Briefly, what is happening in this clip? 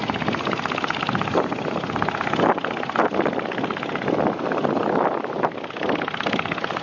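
Small river boat's engine running steadily with a low drone.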